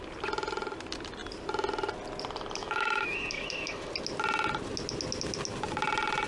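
Frigatebird calls: a run of rapid rattling calls, each about half a second long and repeating every second or so, with short high chirps between them.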